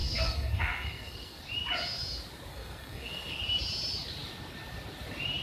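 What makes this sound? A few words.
dog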